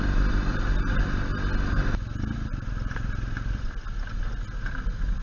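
BMW R1200 boxer-twin motorcycle engine running low and steady while the bike is ridden slowly over rough grassy ground, with scattered knocks and rattles from the bumps.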